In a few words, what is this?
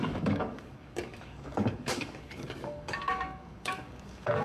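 clinking objects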